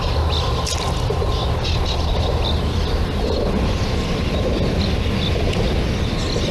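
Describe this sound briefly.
Barn swallows twittering as they fly overhead: many short, high chirps throughout, over a steady low rumble.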